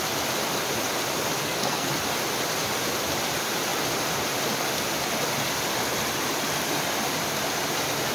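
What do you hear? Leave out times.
Mountain stream running in a small cascade between boulders into a pool, a steady rush of water with no breaks.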